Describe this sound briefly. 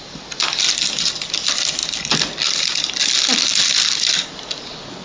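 Close-miked eating noises: crackling, wet chewing and lip sounds.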